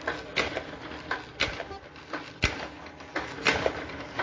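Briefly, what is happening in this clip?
Face mask blank making machine running.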